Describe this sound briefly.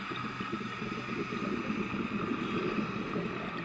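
Underwater ambient noise: a steady hiss and crackle with a faint, even low hum underneath.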